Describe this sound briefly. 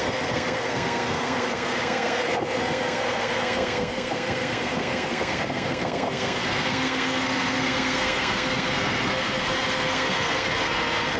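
Yamaha Serow 250's single-cylinder four-stroke engine running while under way, mixed with wind rush on the microphone. The engine note shifts pitch several times as the revs change.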